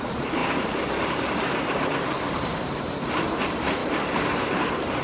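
Steady engine and wind noise aboard a sport-fishing boat, with a light rattling as the big-game trolling reel is worked.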